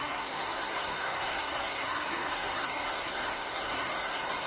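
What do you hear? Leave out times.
Handheld hot-air dryer blowing steadily over wet watercolour paint, a constant whooshing whir with a steady hum in it.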